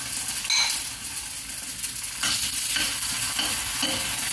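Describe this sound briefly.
Grated-potato draniki batter sizzling in hot oil in a frying pan as spoonfuls go in.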